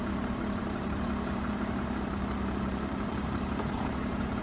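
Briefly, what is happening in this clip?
Mack LR front-load garbage truck working bins.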